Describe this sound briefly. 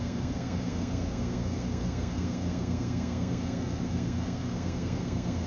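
Oxy-acetylene brazing torch flame hissing steadily on a copper line at the compressor, over a steady low mechanical hum from running refrigeration machinery.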